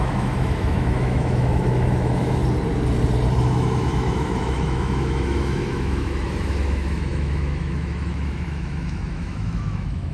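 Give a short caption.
Street traffic: car engines running and passing, a steady low rumble.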